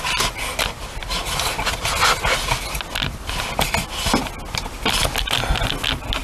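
Handling noise of a camera being pushed into the opened tailgate: rubbing and scraping against the panel, with irregular clicks and knocks.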